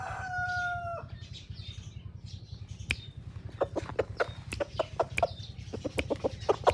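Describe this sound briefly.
Junglefowl-type decoy rooster crowing.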